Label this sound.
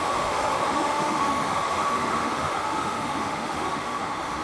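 tractor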